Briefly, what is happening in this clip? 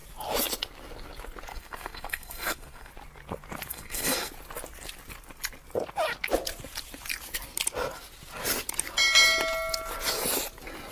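Close-miked eating of braised pork knuckle: the soft, gelatinous skin and meat are pulled apart by gloved hands and chewed, with many short, wet mouth clicks.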